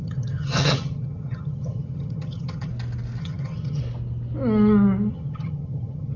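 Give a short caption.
A person biting into and chewing a shrimp quesadilla close to the microphone.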